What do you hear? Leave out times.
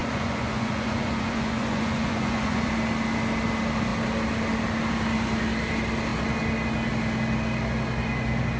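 Fire engines' diesel engines running steadily, a constant loud hum.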